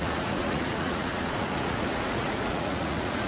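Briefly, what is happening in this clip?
Strong wind blowing over a rough sea: a steady rushing of wind and surf.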